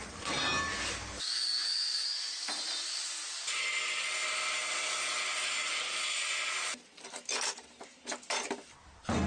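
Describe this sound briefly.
Metalworking sounds in quick succession: a knock as a steel plate is handled.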